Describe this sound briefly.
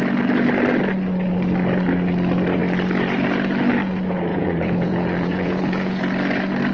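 Small racing-car engines running flat out during a race.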